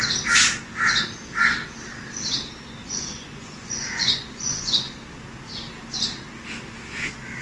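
Birds calling and chirping in the trees: many short calls, some lower and harsher, some high and thin, scattered throughout.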